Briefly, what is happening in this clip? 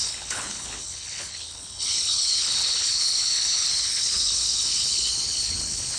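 A few scattered knocks and clicks of handling.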